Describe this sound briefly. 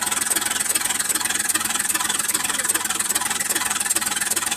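1975 Rolls-Royce 6.75-litre V8 running steadily at idle.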